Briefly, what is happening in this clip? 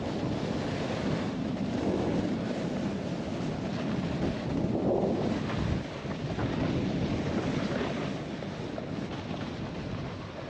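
Wind rushing over the microphone, with the hiss and scrape of snowboards carving through snow, swelling and easing with the turns.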